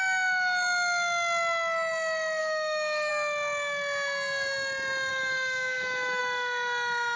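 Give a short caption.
Fire engine siren wailing: it winds up quickly to a high pitch.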